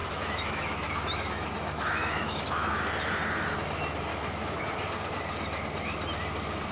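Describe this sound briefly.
Engine of a small tracked tank built on a Bren gun carrier chassis, running steadily as it drives over rough ground.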